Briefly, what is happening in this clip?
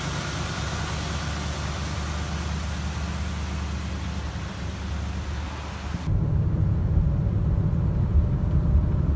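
1969 Chevrolet Camaro SS's 396 big-block V8 idling with the hood up, under a steady hiss.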